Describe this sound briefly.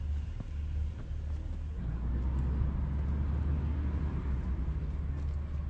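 MG Midget Mk3 sports car on the move: a steady low engine and road rumble, with a couple of light clicks.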